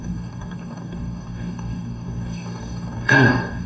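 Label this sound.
fork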